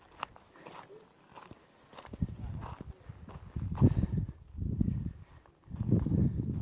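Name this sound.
footsteps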